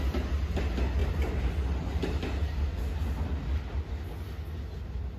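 NJ Transit Multilevel double-deck coaches passing close by, their wheels clattering over rail joints over a heavy low rumble. The sound fades away as the rear cab car goes past near the end.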